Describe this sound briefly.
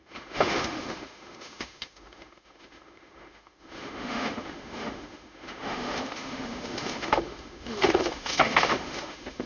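Dry rice-straw thatch rustling and crackling as it is pulled and gathered by hand in uneven stretches, with a few sharp knocks of wooden roof poles.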